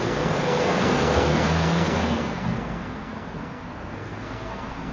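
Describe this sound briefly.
A road vehicle passing by.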